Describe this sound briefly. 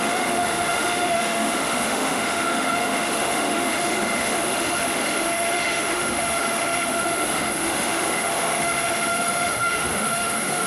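Eurocopter Dauphin twin-turbine medical helicopter coming in to land close by: steady heavy rotor noise with the rushing of its downwash, a humming tone from the fenestron tail fan and a high turbine whine.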